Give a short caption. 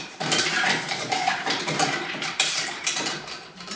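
Mint leaves being muddled in a stainless steel cocktail shaker tin. Quick, irregular knocks and scraping of the tool against the metal.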